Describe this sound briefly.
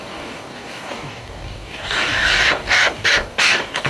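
Cordless drill driving screws with washers through heavy vinyl sheeting into a wooden frame: a scatter of sharp clicks and knocks.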